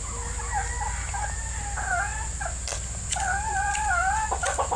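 A chicken clucking and trilling in faint, wavering calls, with a few sharp clicks near the end.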